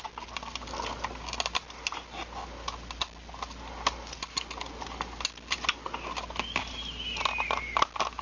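Hard plastic clicking and rattling of a Transformers Voyager-class Bludgeon figure being handled and its tank treads and parts being popped out, many small sharp clicks in an irregular run.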